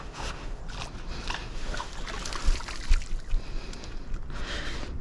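A hooked fish splashing at the surface and water sloshing as it is drawn into a landing net, in irregular bursts.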